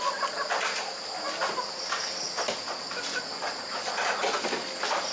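Steady high-pitched chorus of insects, with a few faint clicks and brief calls scattered through it.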